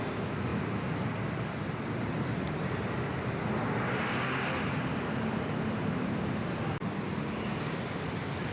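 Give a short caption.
Busy city street traffic: a steady din of engines from jeepneys, buses, cars, tricycles and motorcycles running and passing close by.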